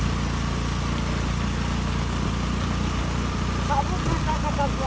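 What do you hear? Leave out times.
Vehicle engine running at a steady hum while driving through heavy rain, the rain and wind making a constant hiss over it. Faint voices are heard briefly a few times.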